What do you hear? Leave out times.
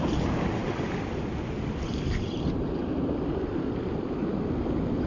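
Surf washing and churning over coastal rocks, with wind buffeting the microphone: a steady rushing noise.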